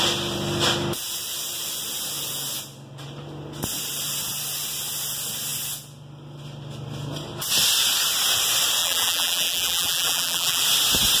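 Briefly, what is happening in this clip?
Binks 7E2 texture spray gun with a 702 tip, air-spraying drywall mud for an orange peel texture: a loud airy hiss.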